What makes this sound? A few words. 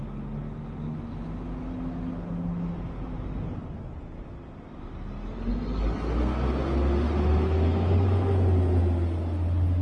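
truck engine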